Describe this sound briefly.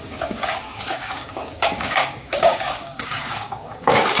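Stainless steel pot clattering and scraping on the counter in irregular knocks as fish pieces are mixed in it by hand.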